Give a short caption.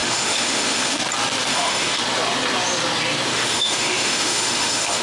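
Scattered clicks and taps against a hard bowl as a savannah monitor feeds on hard-boiled eggs.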